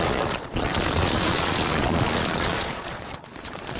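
A large clear plastic sheet rustling and crinkling as people move about beneath it, with brief lulls about a second in and again just past three seconds.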